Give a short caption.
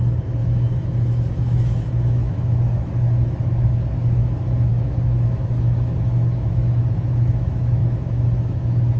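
Steady, even low drone of running machinery, unchanging throughout, with a faint higher steady tone over it.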